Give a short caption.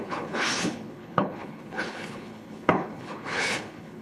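Small wooden smoothing plane with a maple and ipe body and a PM-V11 steel blade, set for a deeper cut, taking short repeated strokes along the edge of a very hard ipe board. About ten strokes, each a hissing swish of the shaving being cut, most led by a sharp tap.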